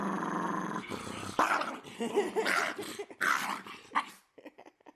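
Small dog growling at a hand reaching toward it: a steady, continuous growl, then from about a second and a half in a few loud snarling barks as it snaps at the hand.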